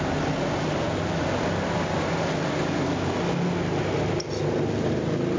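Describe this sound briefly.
Steady, loud low rumble of mechanical background noise, with shifting engine-like tones underneath.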